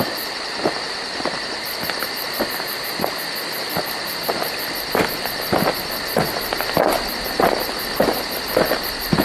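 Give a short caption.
Footsteps of a person walking over grassy ground, irregular soft steps throughout, against insects chirping steadily in a fast pulsing rhythm.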